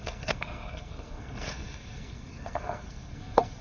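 A few light, separate taps and knocks from handling monstera cuttings and a small plant pot, the sharpest knock about three and a half seconds in.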